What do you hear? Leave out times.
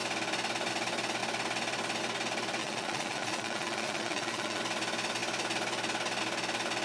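8mm film projector running: a steady, unbroken mechanical clatter from its film-advance mechanism.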